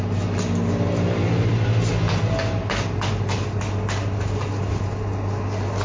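Tarot cards being shuffled by hand: scattered light clicks and taps of the cards against each other, over a steady low hum.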